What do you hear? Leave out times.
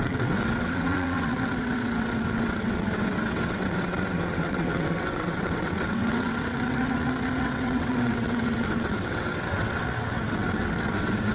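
Eachine Wizard X220 racing quadcopter's brushless motors and propellers, heard from a camera mounted on the quad: a steady buzzing whine whose pitch rises and falls with the throttle.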